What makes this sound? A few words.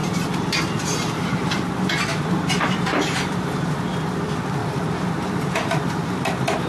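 ladle and wok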